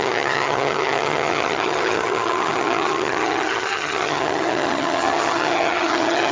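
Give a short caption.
A pack of speedway midget race cars running together on a dirt oval, several engines at high revs whose pitches rise and fall as the cars go through the turns.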